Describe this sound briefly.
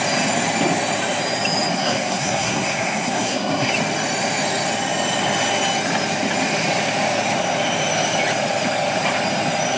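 Tesmec 1075BW trencher working: a loud, dense mechanical noise laced with high metallic squeals.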